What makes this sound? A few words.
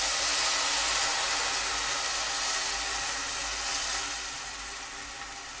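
sizzling salsa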